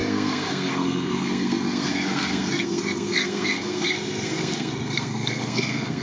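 An engine running steadily, with an even low hum. From about one and a half to three and a half seconds in, a quick run of short high squeaks rises over it.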